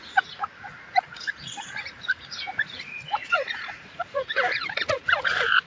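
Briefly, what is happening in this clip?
Birds calling in many short, scattered chirps, with a few low soft trilling notes.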